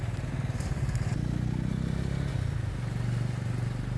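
An engine idling steadily, with a brief swell that rises a little in pitch about a second in before it settles back to idle.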